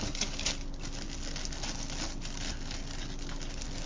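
A packaging bag being handled and pulled at, crinkling and rustling unevenly with small crackles throughout, as someone tries to get the pens out of it.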